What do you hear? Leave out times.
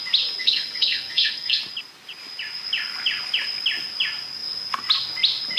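Wildlife calls.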